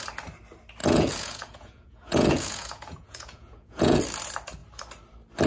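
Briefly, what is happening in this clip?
Hybrid Husqvarna 50 chainsaw with a Partner 5000 top end being pull-started.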